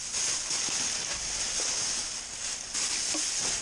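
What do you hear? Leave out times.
Plastic trash bags and bubble wrap rustling and crinkling as gloved hands dig through a dumpster, with scattered sharp knocks as things shift and bump.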